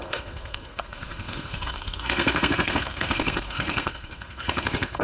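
Airsoft electric rifle firing on full auto: a few single snaps, then rapid bursts, the longest about a second, followed by shorter ones.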